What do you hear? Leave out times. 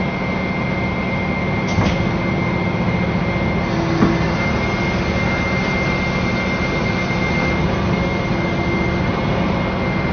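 Dennis Elite 2 refuse truck running with its Terberg split bin lifts being cycled.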